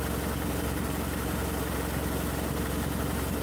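Car engine idling steadily, a faint low hum.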